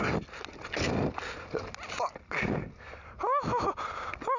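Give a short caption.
Mountain bike and rider crashing down a steep grass bank by a stone wall: a series of loud irregular bumps and crashes as the bike and rider tumble.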